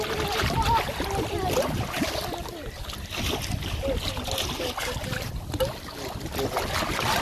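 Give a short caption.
Wind buffeting the microphone over small sea waves lapping and splashing against granite shoreline rocks.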